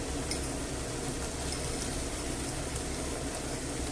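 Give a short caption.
Tomato rice simmering in a frying pan with a steady hiss, while frozen peas are poured in almost silently.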